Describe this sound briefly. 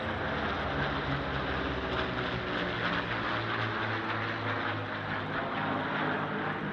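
A formation of four piston-engined propeller warbirds flying overhead, their engines running with a steady drone.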